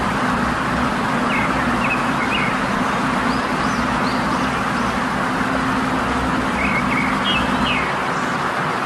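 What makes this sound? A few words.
ambient noise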